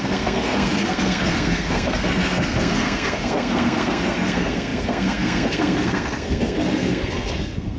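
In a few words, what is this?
passenger train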